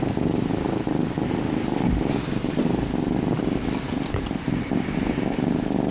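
Two-month-old Savannah kitten purring, faint and steady. One sharp click about four seconds in.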